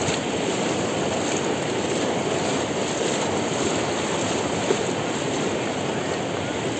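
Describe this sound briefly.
Muddy floodwater rushing steadily across a road and around heaps of earth, an even, unbroken wash of flowing water.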